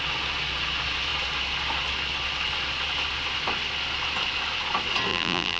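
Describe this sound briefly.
Chicken pieces deep-frying in oil in a large pot.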